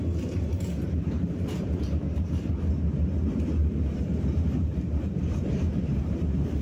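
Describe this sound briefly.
BKM-60102 tram pulling away.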